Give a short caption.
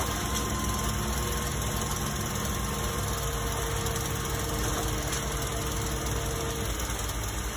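Concrete pump truck's diesel engine running steadily to drive the pump.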